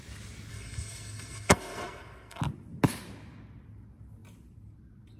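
Parachute firework going off: a hiss that fades away, and three sharp pops within about a second and a half, the first the loudest.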